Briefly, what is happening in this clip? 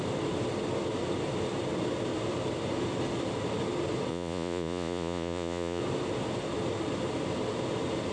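Hotpoint Ultima S-Line tumble dryer running: the drum turning and the motor and fan whirring in a steady hum.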